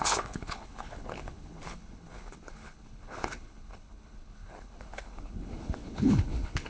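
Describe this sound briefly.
Rolled paper posters being unrolled and smoothed flat by hand on a wooden table: paper rustling and crinkling, with irregular light clicks and scrapes as the sheets are handled.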